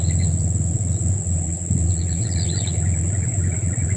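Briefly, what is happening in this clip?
Small birds chirping in three short bursts of quick high notes, over a steady low rumble and a constant thin high-pitched whine.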